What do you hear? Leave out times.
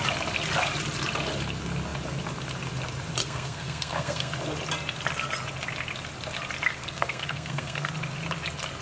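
Potato chunks frying in shallow oil in a stainless steel wok, sizzling steadily, with the clicks and scrapes of a spatula and a slotted skimmer stirring them against the pan.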